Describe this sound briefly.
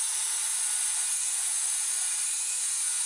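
Angle grinder with a cutting disc cutting through floor screed at a tile edge.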